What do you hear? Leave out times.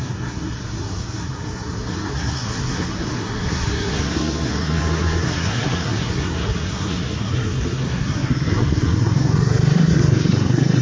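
Street traffic.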